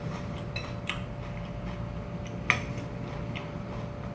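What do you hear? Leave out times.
Close-miked chewing of spaghetti, with scattered sharp clicks of a fork against a spoon and porcelain bowl as the pasta is twirled. A faint steady hum lies underneath.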